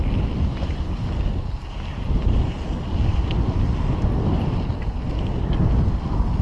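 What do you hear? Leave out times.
Wind buffeting the microphone of a bike-mounted camera as a bicycle rolls along a gravel dirt track, with the low rumble of the tyres on the loose surface.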